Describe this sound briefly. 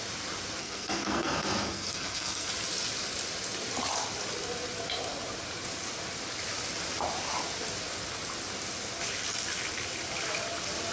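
Urad dal pakoras deep-frying in hot desi ghee in a kadhai: a steady sizzle.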